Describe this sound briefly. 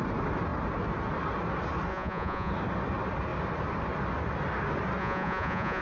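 Subway train at a station platform: a steady, even low noise from the train with no distinct events.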